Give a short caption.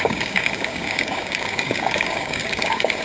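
Underwater ambience on a shallow coral reef: a steady crackle of irregular sharp clicks, with a low wavering hum at a few points.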